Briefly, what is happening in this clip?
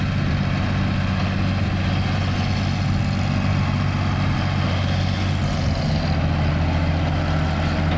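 John Deere 8120 tractor's diesel engine running steadily under load while it pulls a Claas large square baler, with rapid rattling and clattering from the baler over the engine.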